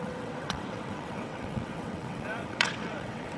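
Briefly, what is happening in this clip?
Baseball bat hitting tossed balls in a batting cage.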